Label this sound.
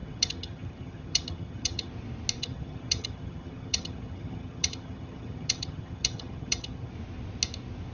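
push button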